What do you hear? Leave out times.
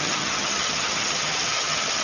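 Steady rushing, water-like noise of aquarium filtration and aeration, with a low hum and faint voices in the first part.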